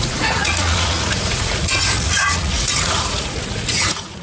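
A spatula stirring simmering egg curry in a large metal karahi, with several sharp scrapes and knocks against the pan. A low rumble drops away about three and a half seconds in.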